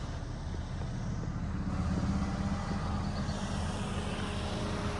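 Car engine and road noise while driving slowly: a steady low hum that grows a little louder about two seconds in.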